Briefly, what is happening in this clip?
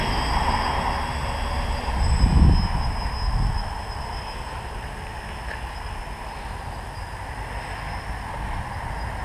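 Electric motors and propellers of a small tricopter buzzing as it flies around.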